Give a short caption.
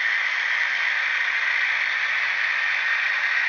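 HO-scale KiHa 82 diesel railcar models running with ESU LokSound V3.5 DCC sound decoders: the decoders' recreated diesel engine sound plays from the small onboard speakers, together with the cars rolling on the track, as a steady, thin hissing and rattling run.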